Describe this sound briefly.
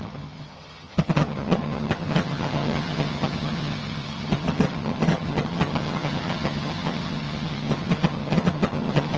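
Scarsella Fireworks' aerial fireworks bursting.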